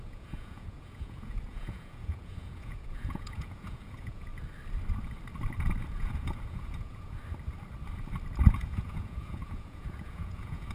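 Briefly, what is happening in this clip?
Mountain bike rolling down a dirt singletrack.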